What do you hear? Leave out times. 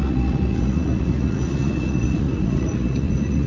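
TTC Line 1 subway train running, heard from inside the car: a steady low rumble with a faint, constant high-pitched whine over it.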